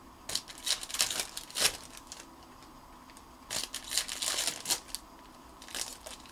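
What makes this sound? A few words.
card pack wrapper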